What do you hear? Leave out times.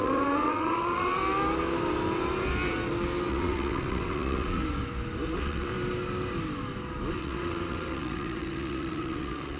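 Several sport-bike engines revving hard and shifting through gears, their pitch sweeping up and down.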